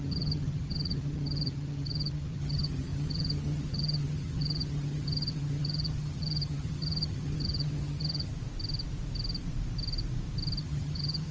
wengen, cricket at night
in the night, close to a field, a cricket chirping and a plane crossing the sky.
soundmap d - social ambiences and topographic field recordings